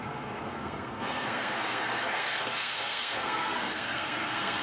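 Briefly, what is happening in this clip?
Oxyacetylene cutting torch hissing steadily as it cuts through rusted exhaust bolts.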